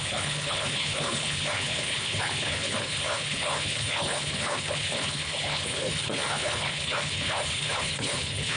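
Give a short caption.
Blended spice paste sizzling in hot oil in a nonstick wok.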